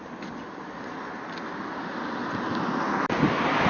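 Road traffic: a vehicle's noise grows steadily louder for about three seconds, then changes abruptly to louder traffic noise with wind rumbling on the microphone.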